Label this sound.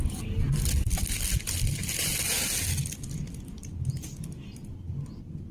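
knife cutting cake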